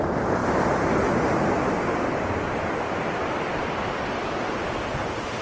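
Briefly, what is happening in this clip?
Atlantic surf breaking on a sandy beach, waves crashing and washing up the shore in long swells.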